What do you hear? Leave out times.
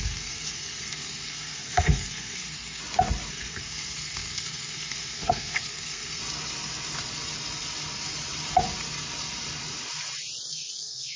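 Kitchen knife slicing through porcini (king bolete) mushrooms and knocking on a plastic cutting board.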